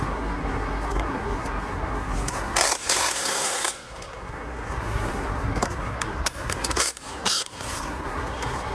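Impact wrench hammering on triple-square driveshaft bolts, undoing the gearbox-side joint of a driveshaft, with sharp metallic clicks. It runs in bursts, with a brief drop about three and a half seconds in.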